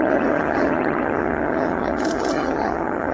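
Antonov An-124's four D-18T turbofan engines at takeoff power: a loud, steady jet roar as the freighter rolls down the runway toward liftoff.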